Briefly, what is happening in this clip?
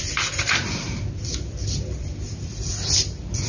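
A book page being folded and its crease rubbed flat by hand, heard as a series of short, crisp paper rustles and swishes.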